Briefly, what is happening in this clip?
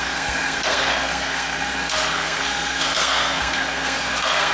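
Footsteps on an aluminium stepladder's rungs.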